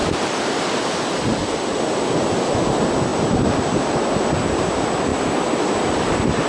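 Wind buffeting the microphone in irregular gusts over a steady rush of Baltic Sea surf.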